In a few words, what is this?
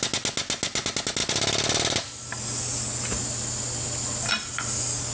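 hydraulic pump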